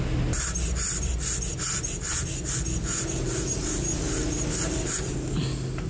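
Steel watchmaker's tools scratching and scraping on a Seiko NH36A automatic watch movement, in a quick run of short strokes about five a second that stop near the end.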